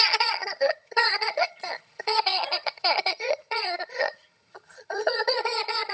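A toddler laughing hard in repeated fits, each a quick run of high-pitched giggles about a second long, with short breaks for breath between.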